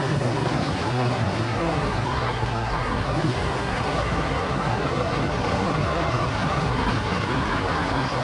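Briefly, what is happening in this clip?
Steady engine rumble of a car ferry and the vehicles idling on its covered deck.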